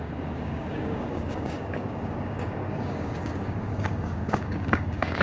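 Outdoor street background with a steady low hum, and several short footstep-like clicks in the last second and a half.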